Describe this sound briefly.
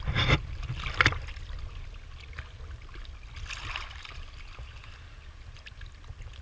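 Underwater scuba-dive ambience: a steady low rumble of water.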